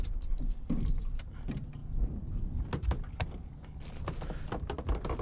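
Fishing gear knocking and clattering against an aluminum boat hull: a scattered run of sharp knocks and clicks over a steady low rumble.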